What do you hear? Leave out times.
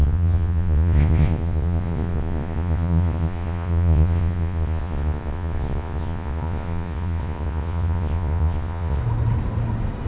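Fiido electric scooter on the move: a heavy rumble of wind and road noise on the microphone.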